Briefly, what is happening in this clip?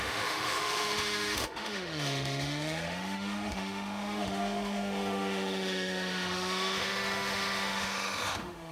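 A car doing a burnout.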